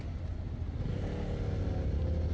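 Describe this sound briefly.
Street traffic.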